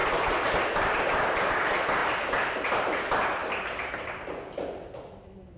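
A small group applauding, the clapping thinning out about three and a half seconds in and dying away with a few last claps near the end.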